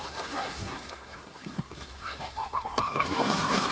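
Kayak paddles splashing and dripping in pool water as an inflatable two-person kayak is paddled. The splashing grows louder in the second half. Just before that comes a short run of four quick high chirps.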